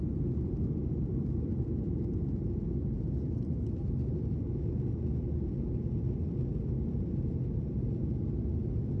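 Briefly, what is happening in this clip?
Steady, deep cabin noise of a Boeing 737 jet airliner climbing after takeoff, heard from a window seat: engine and airflow noise, even throughout.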